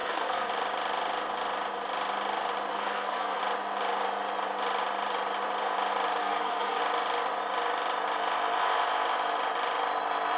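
Hoover front-loading washing machine's drum motor whining as the drum speeds up from tumbling into a spin. The pitch rises slightly and the sound grows a little louder over the last few seconds as the clothes pin to the drum wall.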